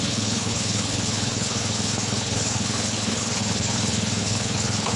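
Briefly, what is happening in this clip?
Small engine of a water pump running steadily at constant speed, draining the ditch, over the rush of muddy water flowing past.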